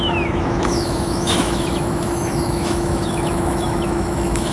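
Birds calling with several short, falling whistles over a steady mechanical hum and the noise of the airport apron.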